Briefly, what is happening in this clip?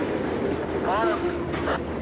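A slow-moving freight train's cars rolling past with a steady rumble.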